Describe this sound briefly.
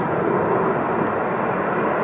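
Jet engines of a Boeing 737 airliner on landing approach, a steady rushing noise that grows gradually louder as the plane comes in low overhead.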